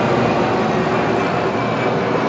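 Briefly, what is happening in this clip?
A fire engine's diesel engine pulls away down a street with traffic around it, slowly fading as it goes.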